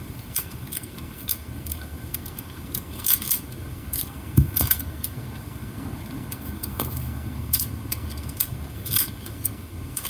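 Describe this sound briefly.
Fidget rings clicking against each other as they are handled, spun and stacked.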